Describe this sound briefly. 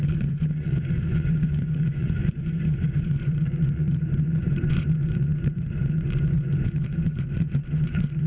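A vehicle travelling along a road at steady speed: a constant low drone with road and wind noise underneath.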